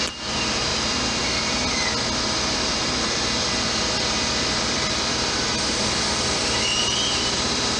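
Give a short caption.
Electric locomotive standing at the platform with its cooling blowers running, a steady hum and whoosh.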